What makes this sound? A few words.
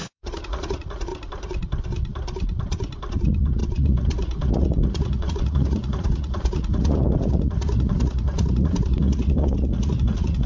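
rock drill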